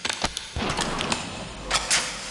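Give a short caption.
Iranian-made Heckler & Koch G3 battle rifle, a roller-locked 7.62 NATO rifle, firing single shots in semi-auto.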